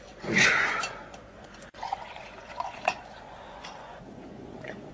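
Water poured briefly into a drinking vessel, followed by a few light clicks and knocks.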